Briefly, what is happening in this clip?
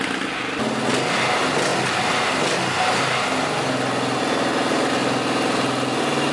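1998 Yamaha TT600R's air-cooled single-cylinder four-stroke engine running after a cold kick start with the choke on, going uneven as the throttle is worked.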